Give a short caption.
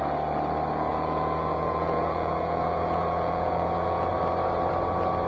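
Outboard motor on a small skiff running hard at wide-open throttle, its pitch climbing slowly as the boat gathers speed toward top speed, over the rush of water along the hull.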